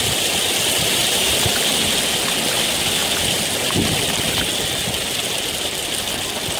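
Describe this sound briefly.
Rain falling steadily, an even hiss.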